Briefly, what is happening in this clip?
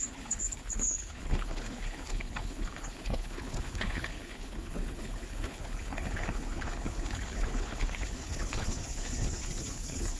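Low wind rumble with scattered clicks and rattles, and a few short high-pitched squeals.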